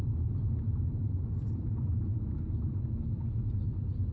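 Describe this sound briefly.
Steady low rumble of a BMW driving at city speed, its engine and tyre noise heard from inside the cabin.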